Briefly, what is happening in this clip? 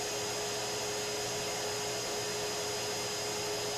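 K40 laser cutter's exhaust fan and air-assist pump running with a loud, steady whir and a constant hum tone, the laser head idle.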